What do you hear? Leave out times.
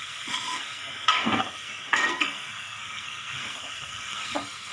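Chicken pieces, tomatoes and onions frying in coconut oil in a metal pan, sizzling steadily, while a metal spoon stirs them, scraping and clinking against the pan at irregular intervals.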